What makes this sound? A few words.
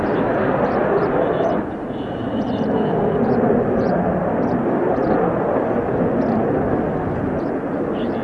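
jet aircraft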